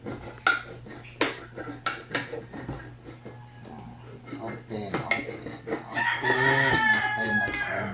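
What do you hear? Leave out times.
Tip of a kitchen knife punching and prying open the lid of a tin can of corned beef: a run of sharp metal clicks and scrapes.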